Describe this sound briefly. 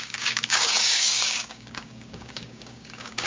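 Clear protective plastic film crinkling as it is peeled off the glossy plastic case of an external hard drive.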